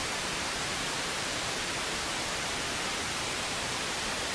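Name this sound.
TV static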